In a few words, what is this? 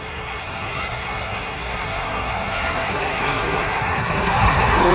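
road traffic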